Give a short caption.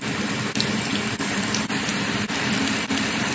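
Wontons deep-frying in hot oil in a pan: a steady sizzle.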